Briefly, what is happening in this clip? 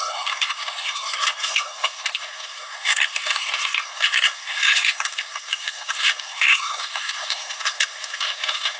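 Irregular clicks, taps and clatter of screws, metal drawer-slide and hinge hardware and tools on particleboard cabinet panels during flat-pack furniture assembly.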